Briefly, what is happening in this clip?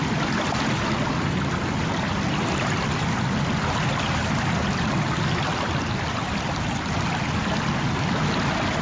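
Gentle sea waves washing onto the shore.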